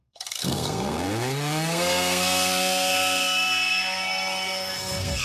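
Robin NB2300 two-stroke brush cutter engine starting and climbing quickly to full revs, held there steadily, then dropping back near the end as the throttle is let off. It is very responsive: "siêu bốc", super punchy.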